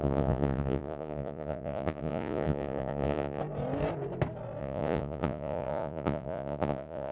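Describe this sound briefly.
Audi TT's engine revved again and again, its pitch rising and falling.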